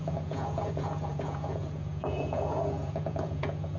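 Wooden spatula stirring and scraping thick masala gravy in a nonstick wok, in a run of irregular scrapes and light knocks, with one sharp knock about two seconds in.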